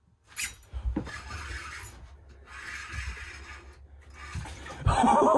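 Rubbing, rasping scrapes in three bursts of about a second each, then a man's loud, excited voice breaking in about five seconds in.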